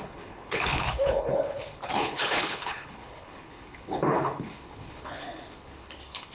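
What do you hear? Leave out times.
Knocks and metallic clatter from a titanium hammer and a steel ruler being handled on a wooden table.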